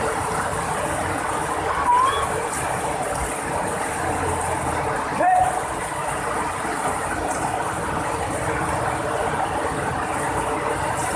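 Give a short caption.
Steady rush of river water running over rocks in shallow rapids. A few short rising calls sound over it.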